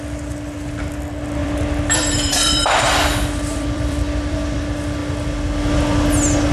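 Nitrogen-charged Reiger rally shock absorber being pushed down by hand, hissing and bubbling, with one short loud hiss about two and a half seconds in. The mechanic takes the bubbling and hissing as a sign of bad seals inside.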